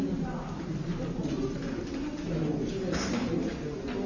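Indistinct murmur of several people talking in a large room, with a brief hiss or rustle about three seconds in.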